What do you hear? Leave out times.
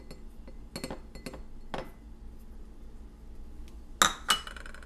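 Light clinks and taps of a small bowl against a tall glass as mint leaves are tipped in.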